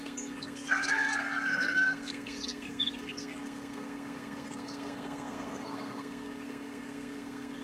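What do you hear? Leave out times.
Chickens clucking in the background over a steady low hum.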